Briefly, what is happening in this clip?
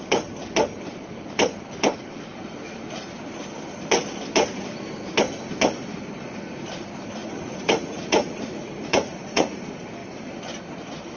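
Bangladesh Railway intercity passenger coaches rolling slowly past close by, their wheels giving sharp paired clacks as each bogie's axles cross a rail joint, over a steady rolling rumble.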